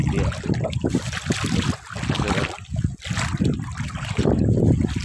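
Seawater splashing and sloshing in irregular bursts, with no steady tone.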